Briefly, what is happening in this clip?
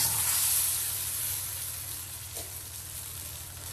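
Spices and vegetables frying in a pan: a steady sizzle with small clicks of stirring.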